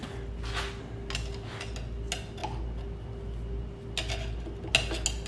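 Scattered light metallic clicks and ticks of a small steel hand tool prying at the fork seal snap ring in the fork slider, working it out of its groove; the sharpest clicks come about four to five seconds in.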